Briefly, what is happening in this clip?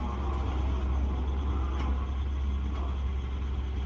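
Hyundai crawler excavator's diesel engine running steadily as it digs and swings a loaded bucket of soil over to a tractor trolley.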